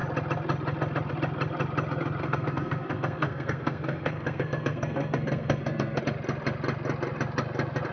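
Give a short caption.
A rooster crows and a few sharp clicks and knocks sound.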